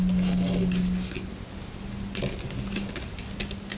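Small sharp clicks and taps from handling a deck of tarot/oracle cards, three of them spaced about a second apart, over a low steady hum that drops off about a second in.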